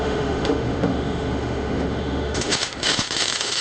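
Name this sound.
welder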